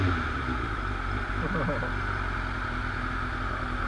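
Motorcycle engine dropping back from a quick throttle blip in the first moment, then idling steadily.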